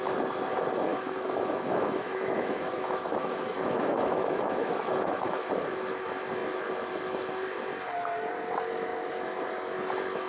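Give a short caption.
Motor scooter engine running at a steady pitch, with scattered rattles and knocks as it rides over a rough, broken road.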